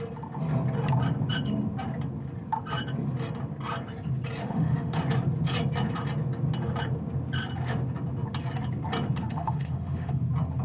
bed frame installation, Istanbul
installation made from junk found at an abandoned house on Bugazada. Object were moved in the space by Muharrem and John.
Gönüllü Cd, Burgazada, Turkey, 22 February, 15:12